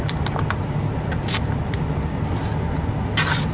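Low steady hum inside a car, with a few light clicks of a fork against a food container in the first two seconds and a brief rustle about three and a half seconds in.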